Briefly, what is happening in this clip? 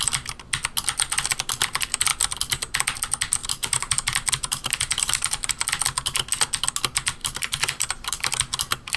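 Continuous fast typing on a Razer BlackWidow Ultimate 2013 mechanical keyboard with Cherry MX Blue switches: a dense stream of clicky keystrokes, broken by a few short pauses.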